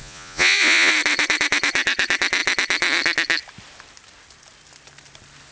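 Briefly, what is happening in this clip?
Hunter's duck call blown to lure approaching ducks.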